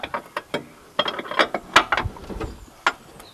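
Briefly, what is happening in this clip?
A 22 mm steel spanner tightening the nylon-insert lock nut on the ball joint of a car's lower control arm: bursts of metal clicks and clinks as the spanner is worked and refitted on the nut, in several groups with short pauses between them.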